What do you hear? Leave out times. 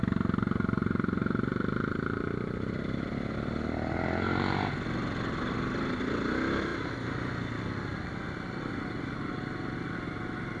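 A quad bike's engine running as it is ridden along a gravel trail.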